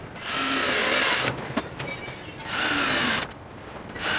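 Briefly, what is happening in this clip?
Cordless drill boring countersunk screw holes in a planed softwood batten.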